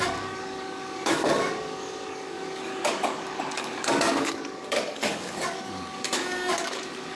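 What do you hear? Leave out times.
Rice cake popping machine running.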